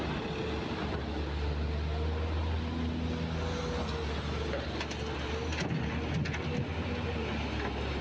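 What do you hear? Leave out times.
Diesel engines of dump trucks and an excavator running steadily: a loud, deep, continuous drone whose pitch wavers slightly as the engines change speed.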